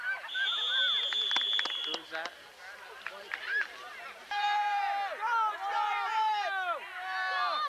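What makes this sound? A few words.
whistle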